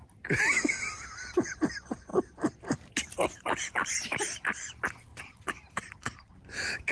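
German shepherd barking in a fast run of short, sharp barks, about four a second, with some high whining near the start and end. The barking is a sign of impatience for the ball to be thrown.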